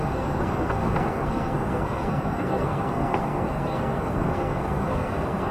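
Steady low rumble of road and engine noise from a vehicle cruising at highway speed, heard from inside the cab.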